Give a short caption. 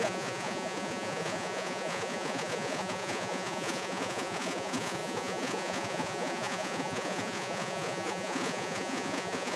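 Shallow river rushing over rocks and stones in a steady, even stream of water noise.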